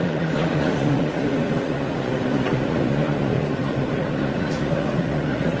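Gotha tramcar running along street track, heard from the driver's cab: a steady electric traction hum with wheel-on-rail rumble and a few sharp clicks.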